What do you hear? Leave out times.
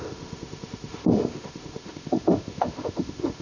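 Light clicks and taps of plastic pedal parts being handled and fitted onto the pedal's mounting pin.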